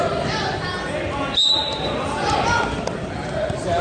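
Voices and chatter around a wrestling mat, cut through about one and a half seconds in by one short, shrill blast of a referee's whistle.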